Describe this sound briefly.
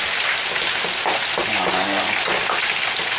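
Meatballs frying in a hot pan: a steady sizzle with scattered sharp pops and crackles.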